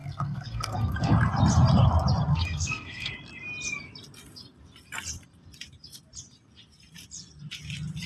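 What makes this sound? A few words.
outdoor ambience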